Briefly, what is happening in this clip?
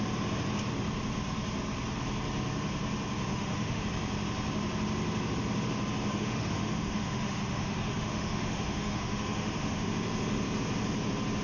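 Inside a MAN NL263 city bus, its MAN D2866 six-cylinder diesel idles with a low steady hum.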